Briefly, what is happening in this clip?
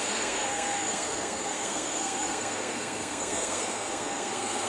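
Steady jet-engine hum and whine at a Boeing 737 MAX on pushback behind a tug.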